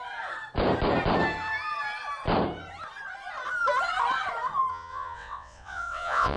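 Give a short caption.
A hubbub of many young voices chattering and laughing, broken by loud gunshots.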